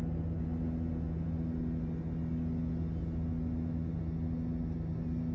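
Steady jet engine drone heard from inside the cabin of an Airbus A320-family airliner: a loud, even rumble with a constant low hum made of two steady tones.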